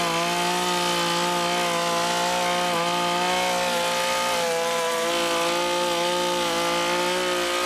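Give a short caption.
Zenoah BCZ261 brush cutter's 25.4 cc two-stroke engine running at high speed while its saw-toothed nylon cutter mows grass. The engine note holds steady, dipping in pitch briefly a few times as the cutter takes load.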